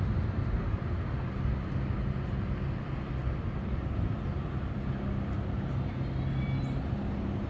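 Steady low engine rumble of a motor vehicle running, with a faint hum held at an even pitch throughout.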